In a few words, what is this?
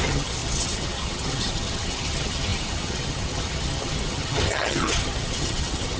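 safety razor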